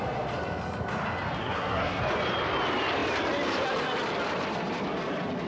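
Kawasaki T-4 jet trainers flying past with a continuous jet noise that grows louder about two seconds in. A whine falls in pitch as they go by.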